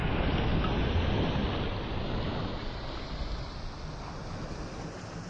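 Wind buffeting the microphone over small waves washing onto a shingle beach; the noise eases off over the last few seconds.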